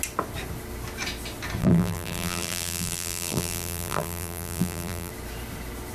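Small metal hand tools clicking and clinking as they are handled on a jeweler's bench, with a dull knock about one and a half seconds in that is the loudest sound, and a brief soft hiss around the middle.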